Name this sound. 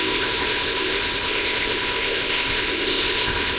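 pouring water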